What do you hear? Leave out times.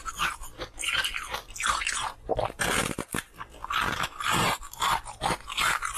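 Close-up crunching of a person biting and chewing a block of frozen, foamy flavoured ice: dense crackling crunches with a few short pauses between mouthfuls.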